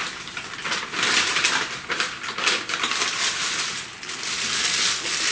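Irregular dry rustling and crinkling from material being handled, in uneven bursts with short pauses between them.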